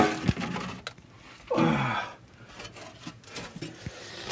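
A man's wordless breathy exhalations, with a falling voiced sigh about two seconds in, and a few light knocks of something being handled.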